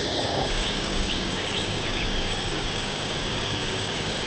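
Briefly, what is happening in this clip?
Steady outdoor background noise with a few short bird chirps.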